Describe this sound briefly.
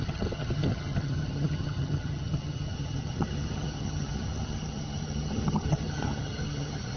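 Rumbling handling noise and scattered knocks as an angler moves about inside an ice-fishing shelter.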